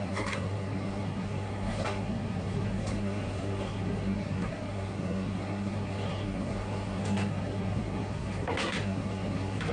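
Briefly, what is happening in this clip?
Steady low electrical hum, with a few light clicks and taps from small parts and a screwdriver being handled.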